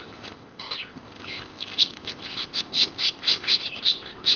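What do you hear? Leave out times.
Zebra finches calling.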